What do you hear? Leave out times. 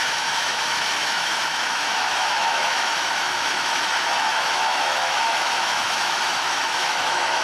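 Bajaj Pulsar NS200 motorcycle riding at speed.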